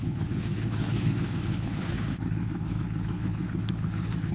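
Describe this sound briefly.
Lifted Chevy Silverado's engine running at a low, steady speed as the truck crawls along a muddy trail.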